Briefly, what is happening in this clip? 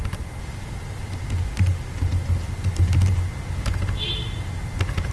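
Computer keyboard keys clicking at an irregular pace as a username is typed, deleted and retyped.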